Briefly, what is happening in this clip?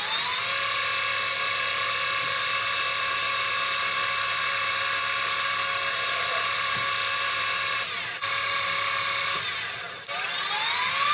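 Small metal lathe running with a steady motor whine while drilling brass bar stock.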